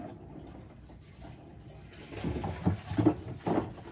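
A plastic sack holding live African catfish rustles and the water in it sloshes. The sound comes in several uneven bursts, mostly in the second half.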